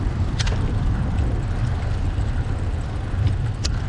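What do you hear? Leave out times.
Steady low wind rumble and road noise on a GoPro Hero9's microphone while riding a bicycle.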